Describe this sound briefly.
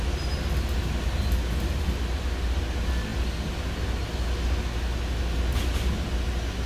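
Inside a moving passenger train car: the steady low rumble of the train running along the track, with a few faint ticks.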